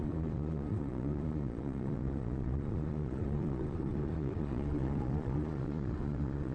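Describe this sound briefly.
Car driving at freeway speed: a steady low rumble of tyre and wind noise.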